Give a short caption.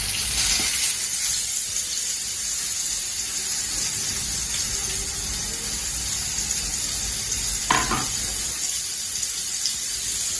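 Coconut-flour-coated crayfish deep-frying in a pot of hot oil: a steady sizzling hiss.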